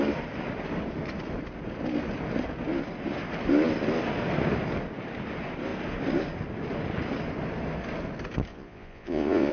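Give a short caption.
Beta 250RR two-stroke dirt bike engine revving up and down as the throttle is opened and closed over and over, dropping back between bursts.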